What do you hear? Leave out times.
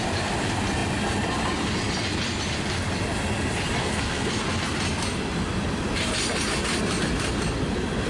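Freight train of tank cars rolling past close by: steady noise of steel wheels running on the rails.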